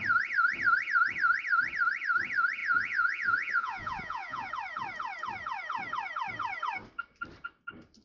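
A car alarm sounding: a rising-and-falling wail repeating about three times a second, switching about three and a half seconds in to a repeated falling sweep, then stopping about seven seconds in. Under it, the steady rhythmic clatter of a passenger train's wheels rolling past.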